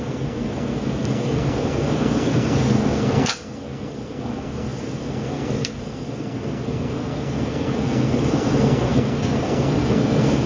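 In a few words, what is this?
rifle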